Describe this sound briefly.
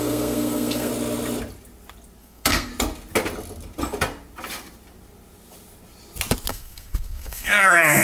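Metal knocks and clinks of a bottomless espresso portafilter being handled and tapped.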